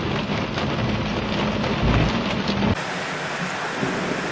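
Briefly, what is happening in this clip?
Heavy rain hissing and pattering on a car's windshield.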